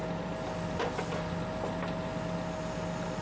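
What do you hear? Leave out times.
Timber lorry's diesel engine running steadily to drive its loader crane's hydraulics, with a constant high whine throughout.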